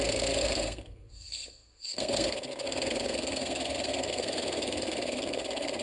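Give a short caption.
LEGO pneumatic single-cylinder engine running on compressed air from a blow gun: a loud, steady hiss of air with rapid exhaust pulses. Before it there are a few clicks as the flywheel is turned by hand.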